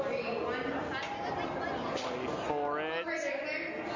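Several people talking over one another, with one voice rising into a brief, high cry about three seconds in.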